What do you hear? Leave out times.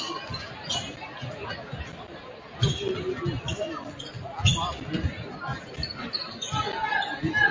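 Basketballs bouncing on a hardwood gym floor, many irregular thumps from several balls at once, echoing in the large gym over the murmur of crowd chatter.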